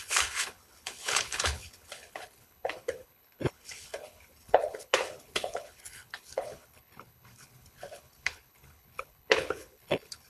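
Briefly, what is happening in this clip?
Scattered knocks, taps and scrapes from a plastic soap-pouring jug and utensils being handled on a work bench.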